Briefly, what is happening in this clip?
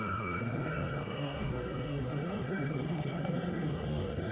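Pratt & Whitney JT8D jet engine of a McDonnell Douglas DC-9 starting up, heard from inside the cabin.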